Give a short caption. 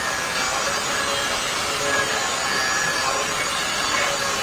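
Angle grinder with an abrasive disc grinding along the steel blade of a kukri knife, shaping it. The sound is a steady, even grinding.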